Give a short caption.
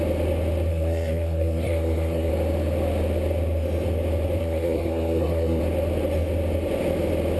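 Single-engine light airplane's piston engine and propeller at takeoff power, heard from inside the cabin as a loud, steady drone with a deep hum underneath, during the takeoff and initial climb.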